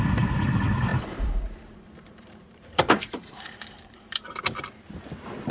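Parked car's engine idling, then shut off about a second in. After that, a bunch of car keys jingles in several short bursts.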